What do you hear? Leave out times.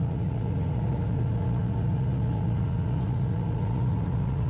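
Tractor diesel engine running at a steady working speed while pulling a round baler through hay windrows, a constant drone heard close up from the tractor.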